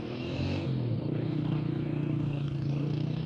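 A vehicle engine running steadily; its pitch steps up slightly about half a second in, then holds.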